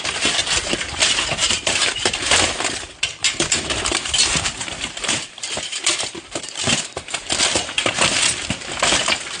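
Steel plate armor clanking and scraping as two armored fighters grapple in a clinch, with frequent irregular metallic clinks and knocks.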